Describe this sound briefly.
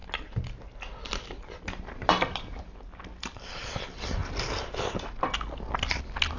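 Close-miked eating sounds: two people biting and chewing chicken curry and rice by hand, with many small wet mouth clicks and smacks.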